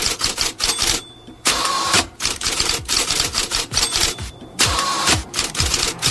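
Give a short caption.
Typewriter keys clacking in quick, irregular strokes.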